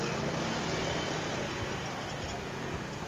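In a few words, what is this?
vehicle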